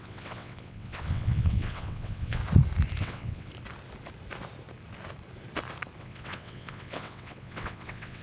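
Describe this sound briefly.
Footsteps crunching on dry gravel and sandy desert ground, irregular steps moving through brush.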